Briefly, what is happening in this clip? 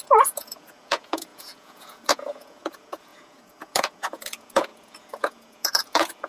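Screwdriver and small metal parts of an opened Seagate SATA hard disk drive clicking and clinking as the read/write head actuator is unscrewed and worked loose: many sharp metallic ticks at uneven intervals, with short stretches of scraping between them.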